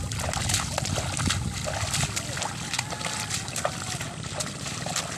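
Irregular splashes and sloshing in a flooded rice paddy: feet wading through shallow water and mud, and bundles of rice seedlings slapping down onto the water as they are tossed out, about one or two sharp splashes a second.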